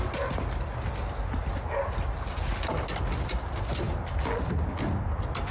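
Scattered knocks and clanks of work at a shed's base as a farm jack is worked and rollers are set under it, over a steady low rumble. The loudest knock comes about two and a half seconds in.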